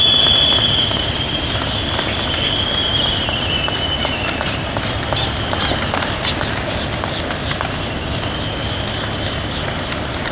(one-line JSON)
{"title": "United States Minor Outlying Islands - laysan albatross soundscape ...", "date": "1997-12-19 05:00:00", "description": "Charlie Barracks ... Sand Island ... Midway Atoll ... dark and drizzling ... mic is 3m from male on nest ... the birds whinny ... sky moo ... groan ... clapper their bills ... sounds from white terns and black-footed albatross ... bonin petrels ... Sony ECM 959 one point stereo mic to Sony minidisk ...", "latitude": "28.22", "longitude": "-177.38", "altitude": "14", "timezone": "Pacific/Midway"}